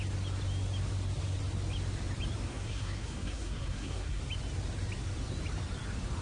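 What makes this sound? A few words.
bird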